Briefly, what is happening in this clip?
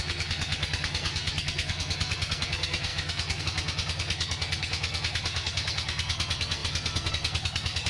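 Band sawmill driven by a Dong Feng engine, running steadily while the blade cuts through a large hardwood log.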